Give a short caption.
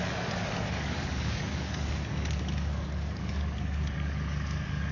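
Caterpillar mini excavator's diesel engine running steadily as it pushes a gravel shoulder spreader, with a hiss of gravel pouring from the tipped box onto the road shoulder.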